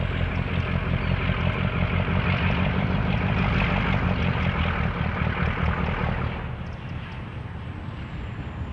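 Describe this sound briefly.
Diesel locomotive engine idling.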